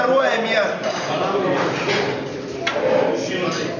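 Men's voices talking in a large hall with reverberation, and a single sharp click about three seconds in.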